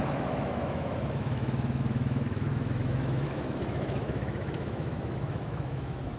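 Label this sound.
car engine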